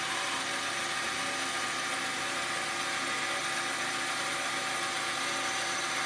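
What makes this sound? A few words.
metal lathe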